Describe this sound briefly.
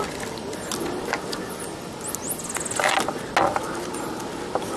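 Scattered clicks, taps and knocks from hands handling green fuse and fitting it into firework mortar tubes standing in a plastic truck bed.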